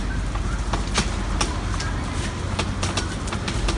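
Footsteps on a brick-paved lane, about two steps a second, over a low rumble of wind on the microphone.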